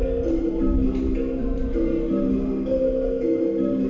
National Museum and House of Culture, Kivukoni, Dar es Salaam, Tanzania - Kalimba practice in the garden of the national museum
Two days before their big concert at the national museum and house of culture in Dar es Salaam, the Lumumba Dance and Theater group was practicing in the main auditorium. This recording was taken from outside, in the garden, hanging out near the massive Ficus tree that stands there. Because of the tropical climate, the walls to the auditorium are not air-tight and are made of a lacing of bricks which let out the nice sounds of this Kalimba player practicing his piece.
19 October 2016